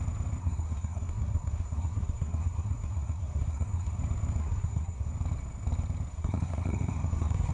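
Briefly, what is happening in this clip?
Harley-Davidson Shovelhead V-twin engine running steadily as the motorcycle is ridden through traffic, heard from a helmet camera.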